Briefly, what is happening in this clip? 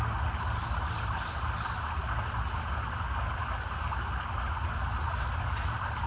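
Steady outdoor ambience beside a creek.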